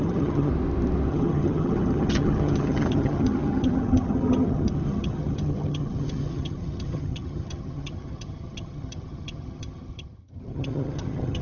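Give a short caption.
Engine and road noise inside a Toyota AE111 Corolla Levin's cabin, from its 1.6-litre four-cylinder.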